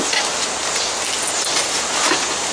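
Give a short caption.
Scattered clicks and knocks of a window air conditioner's plastic and styrofoam parts being handled and repositioned, over a steady high outdoor hiss.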